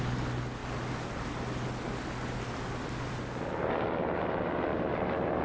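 Steady rushing wind and water noise with a low hum, under way on a sailboat. About three and a half seconds in, a helicopter flying overhead takes over, its rotor noise louder and denser.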